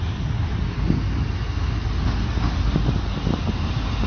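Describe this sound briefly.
Regional passenger train running past at low speed, a steady low rumble with knocks of the wheels over the rail joints.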